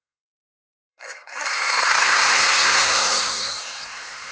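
Electric jigsaw starting about a second in and cutting through a clamped wooden board, loud at first and then easing to a lower steady buzz near the end.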